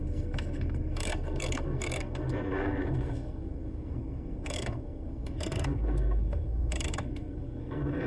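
Jeep Cherokee climate-control fan-speed knob clicking through its detents as it is turned back and forth, a dozen or so separate clicks, over the steady low hum of the cabin blower running.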